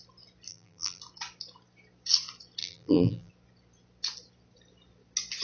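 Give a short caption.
Close-up eating sounds of someone chewing boiled blue crab meat: irregular wet mouth clicks and smacks.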